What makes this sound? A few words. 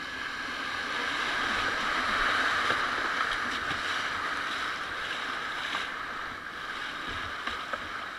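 rapids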